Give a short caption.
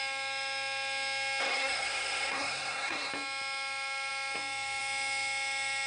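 Parkside 20V cordless oscillating multitool running with a steady buzz as its blade plunge-cuts into a wooden board.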